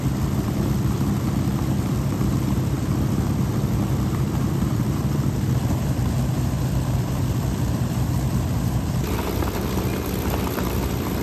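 Piston aircraft engine running at a steady speed, a loud even drone with a low hum. About eight and a half seconds in it turns rougher and brighter.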